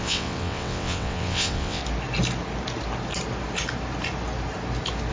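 Close-up eating sounds: a scatter of short, sharp, crisp clicks and crackles as fingers pick apart a cooked tilapia and pull out its bones, along with chewing.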